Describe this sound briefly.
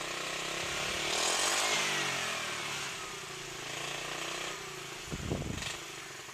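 Yamaha Vino scooter's small engine running with a rattly, jackhammer-like beat, loud with the muffler, the owner thinks, taken off.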